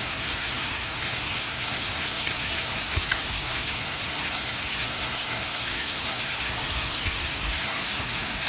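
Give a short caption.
Steady, even hiss of falling or running water.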